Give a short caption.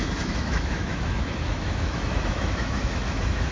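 Freight cars of a long train rolling past, their steel wheels on the rails making a steady, loud noise.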